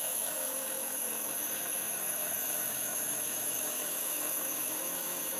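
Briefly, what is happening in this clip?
Angle grinder fitted with a diamond core bit, drilling a hole into a stone countertop.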